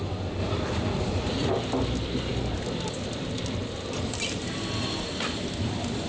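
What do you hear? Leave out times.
Steady background room noise with a few scattered clicks and knocks.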